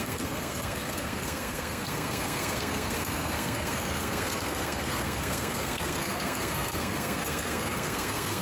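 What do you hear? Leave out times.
Heavy rain pouring onto broad tree and garden leaves: a steady hiss of drops pattering on foliage.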